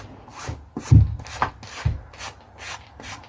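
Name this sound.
brush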